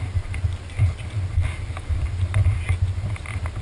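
Wind buffeting the camera's microphone in irregular gusty rumbles.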